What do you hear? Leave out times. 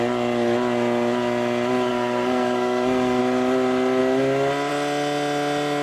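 Portable fire pump engine running hard under load.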